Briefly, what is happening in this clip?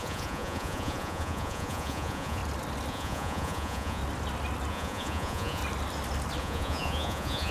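Outdoor park ambience: a steady wash like trickling water.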